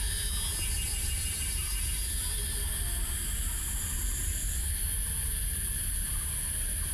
Mínyì Road, Wugu District, New Taipei City - In the woods
New Taipei City, Taiwan, 3 July 2012